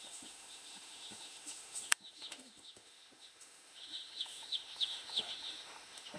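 Day-old chicks peeping: a steady stream of short, high cheeps that grows busier and louder in the second half. A single sharp click about two seconds in.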